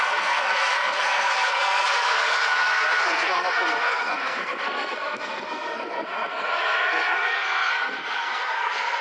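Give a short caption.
Radio-controlled model MiG-29 jet flying past with a steady engine whine.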